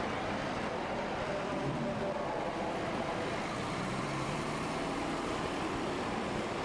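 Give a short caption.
Turbocharged diesel super stock pulling tractor launching and running under full load.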